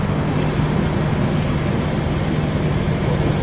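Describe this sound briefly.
Steady mechanical drone with a low hum under a broad hiss, like a running engine.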